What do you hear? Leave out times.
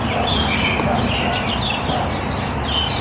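Birds chirping on and off.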